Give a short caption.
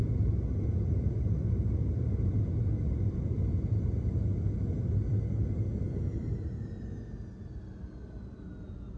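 Inside the cabin of a Boeing 717-200 on its landing rollout, a steady heavy rumble of the wheels on the runway.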